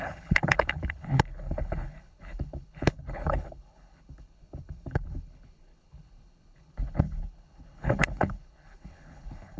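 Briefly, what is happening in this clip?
Muffled water sloshing and rumbling against a GoPro in its waterproof housing as the camera goes into the water, with many knocks and bumps on the housing.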